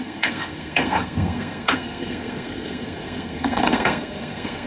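Wooden spatula stirring and scraping spice paste around a non-stick frying pan over a steady sizzle, with a few sharp knocks against the pan and a cluster of scrapes near the end. The masala is being fried down in oil.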